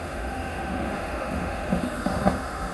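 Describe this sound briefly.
Electric pet hair clipper running with a steady hum as it trims a dog's fur.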